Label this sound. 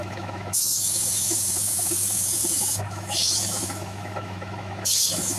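wood lathe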